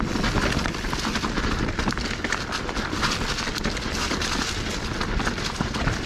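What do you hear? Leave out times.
Specialized Stumpjumper Evo Alloy mountain bike descending dirt singletrack at speed: a steady rush of tyre and wind noise, with frequent small clicks and knocks as the bike rattles over roots and stones.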